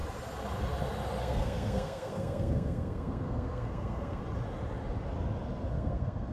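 A train passing, a steady rumble with a hiss above it that thins out near the end.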